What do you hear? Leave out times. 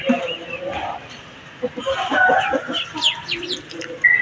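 Bird calls: scattered short chirps and squawks.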